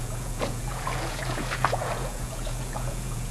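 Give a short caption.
Shallow river water with scattered small splashes as people wade in a pool, under a steady low hum.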